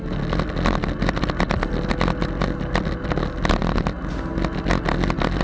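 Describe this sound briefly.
Bicycle-mounted camera riding along a path: wind buffeting the microphone as a steady loud rumble, with many small irregular knocks and rattles from the road surface.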